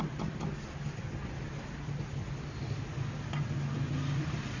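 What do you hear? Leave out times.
Cleaver chopping on a round wooden chopping block.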